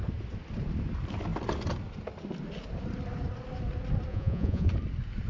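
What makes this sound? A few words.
electric bike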